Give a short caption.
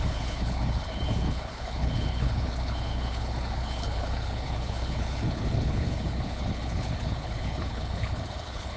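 MAN TGX 26.510 tractor unit's 12.4-litre straight-six diesel running as the lorry manoeuvres.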